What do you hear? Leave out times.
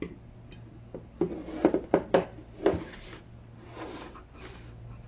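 Scattered clicks of fingers pressing buttons and working the controls of a small V8 sound card, picked up by the condenser microphone.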